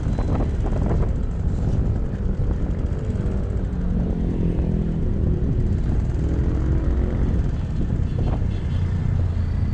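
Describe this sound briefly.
A motor scooter running while it is ridden along a city street, its engine mixed with passing traffic noise.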